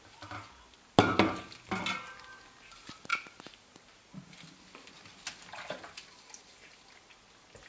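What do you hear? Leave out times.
Stainless steel cooking pots being handled and set down on a kitchen counter.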